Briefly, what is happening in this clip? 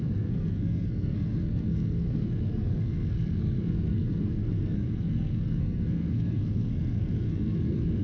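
Steady low rumble of a Boeing 777-300ER's GE90-115B engines and rushing air, heard from inside the economy cabin as the airliner climbs after takeoff.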